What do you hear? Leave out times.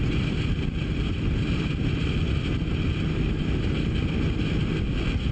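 Harley-Davidson V-twin motorcycle engine running steadily at cruising speed, heard from on the moving bike together with wind rush, with no change in throttle.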